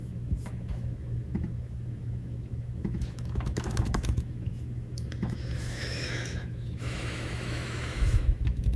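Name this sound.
computer keyboard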